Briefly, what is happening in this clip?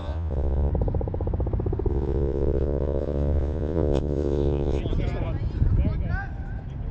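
Low wind rumble on a chest-mounted action camera's microphone.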